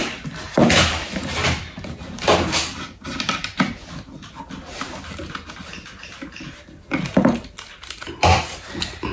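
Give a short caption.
Irregular plastic clicks, taps and rattles from handling a shotgun microphone and fitting it onto the top of an LED light on a mini tripod mount.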